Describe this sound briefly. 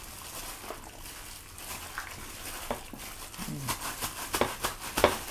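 A plastic-gloved hand mixing and kneading oiled, marinated pork pieces in a stainless steel bowl.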